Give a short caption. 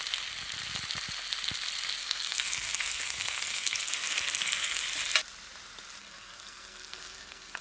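Côte de bœuf frying on a hot pan.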